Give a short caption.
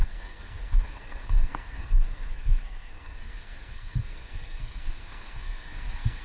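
Irregular low thuds and knocks of someone clambering down rocks, shoes and hands landing on stone and jostling a body-worn camera, over a steady faint wash of sea water.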